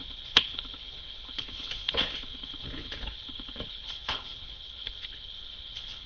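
Scattered light clicks and taps of a paintbrush working in a metal watercolor palette while mixing paint, a handful of separate strokes with the sharpest about half a second in. A steady high-pitched hiss runs underneath.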